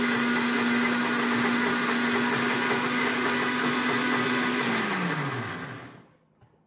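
Electric mixer grinder running steadily with a stainless steel jar, crushing frozen mango and sugar. It is switched off about four and a half seconds in, and its pitch falls as the motor winds down to a stop.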